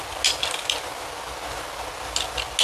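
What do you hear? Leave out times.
Hard plastic parts and joints of a Transformers Nightbird action figure clicking and snapping as they are rotated and tabbed into place by hand. The clicks come irregularly and in small clusters.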